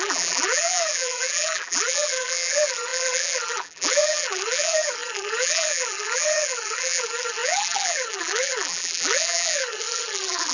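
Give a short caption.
Pneumatic right-angle sander with a sanding disc grinding rust and crusted dust off a lathe bed. Its whine wavers up and down as it is pressed and eased, over a steady hiss of exhaust air.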